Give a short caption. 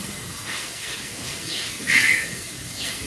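Birds calling.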